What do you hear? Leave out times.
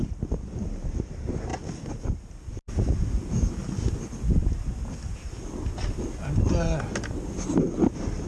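Wind buffeting the microphone, a continuous low rumble.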